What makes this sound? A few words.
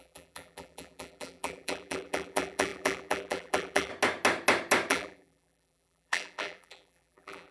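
metal tapping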